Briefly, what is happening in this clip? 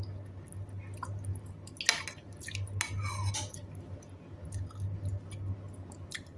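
Someone chewing a mouthful of tofu soup with rice, with a metal spoon clicking against the bowl now and then over a steady low hum.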